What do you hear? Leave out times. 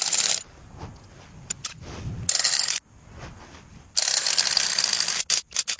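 Scraping and rapid metallic clicking from hand-tool work on a truck's front wheel hub, in short edited clips.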